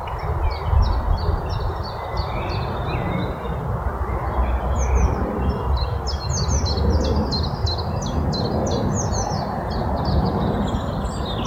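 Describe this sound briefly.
Several small birds singing and chirping, with many short trills and rising chirps, over a faint low rumble of background noise.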